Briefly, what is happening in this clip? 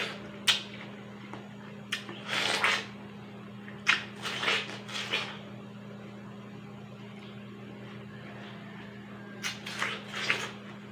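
Close-miked eating of juicy watermelon: wet bites, slurps and mouth clicks in clusters.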